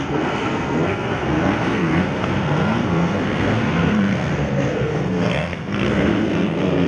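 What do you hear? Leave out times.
Motocross bikes racing, their engines revving up and falling back again and again as they take the track. Several engine notes rise and fall over one another.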